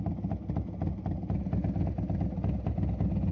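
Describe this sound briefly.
A 2019 Harley-Davidson Street Glide's tuned V-twin, running through a Burns Stainless exhaust, is started.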